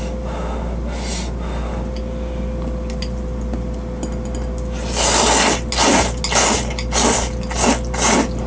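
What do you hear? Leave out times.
A man slurping seafood jjamppong noodles from a bowl.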